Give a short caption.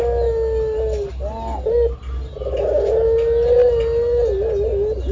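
Ringneck dove (puter) cooing in a long, high, drawn-out call.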